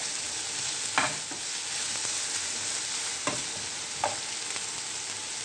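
Chopped onions and green chillies sizzling in hot oil in a frying pan, stirred with a steel spoon that knocks against the pan three times.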